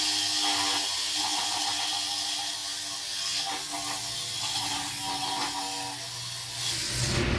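Corded power tool running steadily as it works the bare steel floor of a Transit van during rust prep: a loud hiss over a steady whine, easing off near the end.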